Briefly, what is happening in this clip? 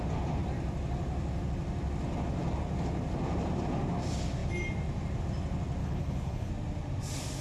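Heavy diesel engines running steadily while a truck crane lifts a container off a truck's trailer.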